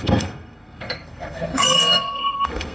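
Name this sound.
glassware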